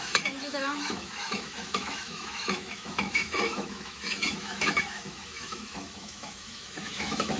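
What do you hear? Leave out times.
A steel ladle stirring and scraping through onion masala frying in an aluminium pressure cooker, in irregular strokes over a steady sizzle.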